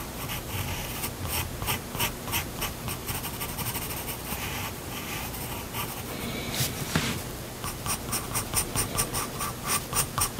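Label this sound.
pencil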